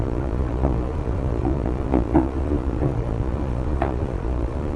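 A few light clicks and taps as hands peel loose plastic burrs from freshly drilled holes inside a plastic 15-gallon barrel, over a steady low hum.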